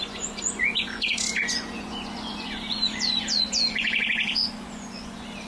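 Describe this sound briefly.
Songbirds singing.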